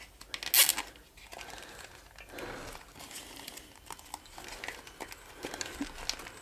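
Rustling and small plastic clicks of a motorcycle wiring loom and its plastic connectors being handled and pushed into place inside a plastic headlight shell, with one short loud rasp about half a second in.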